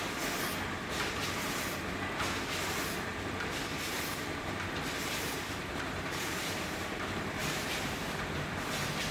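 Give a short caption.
Pickled Chinese cabbage packing machine running steadily.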